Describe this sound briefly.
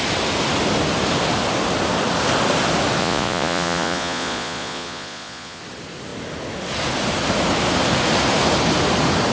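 Surf breaking on a pebble beach.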